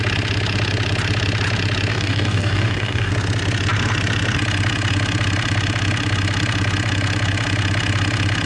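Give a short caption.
Tractor diesel engine idling steadily.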